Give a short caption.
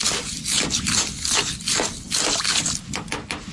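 A long metal spoon stirring and scraping in a metal pot on a wood stove, with many sharp clinks and scrapes over a steady low rumble.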